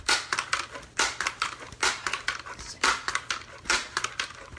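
Daisy 880 Powerline air rifle being pumped: the forearm pump lever is worked in six strokes about a second apart, each a sharp clack with smaller clicks between, charging the gun with air for a shot.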